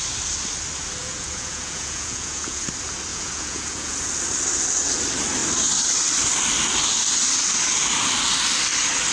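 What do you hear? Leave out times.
Car tyres hissing on a wet road as several cars pass one after another, each a swell of spray hiss that falls in pitch as it goes by.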